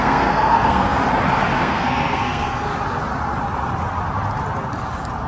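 A car going by on the road, its tyre and road noise loudest at first and fading away over about four seconds.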